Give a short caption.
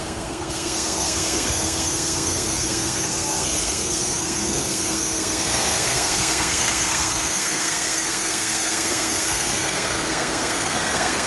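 Automatic tunnel car wash running: spinning cloth brushes scrubbing a foam-covered car while water and soap spray, a steady hiss.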